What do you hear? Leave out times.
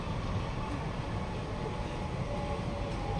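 Cabin running noise of a Kawasaki-CRRC Sifang C151B metro train under way: a steady low rumble of wheels on rail.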